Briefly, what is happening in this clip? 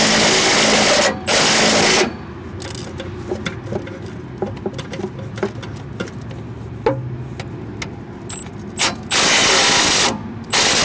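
Cordless impact wrench with a 16 mm socket hammering out the bolts that hold the steering gearbox to the chassis.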